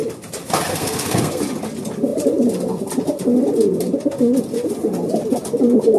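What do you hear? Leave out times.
Many racing pigeons cooing together in a small loft, a continuous low overlapping warble, with a few short rushes of noise now and then.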